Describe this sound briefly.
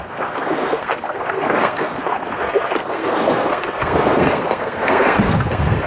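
Shallow muddy water splashing and sloshing around a person's legs as he wades, with tall rushes swishing against him.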